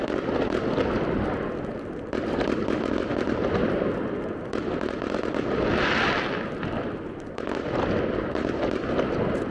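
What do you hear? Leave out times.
Fireworks display.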